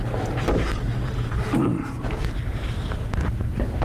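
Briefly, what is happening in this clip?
A handful of knocks and clatters from a wooden router-table fence being handled and set down, over a steady low hum.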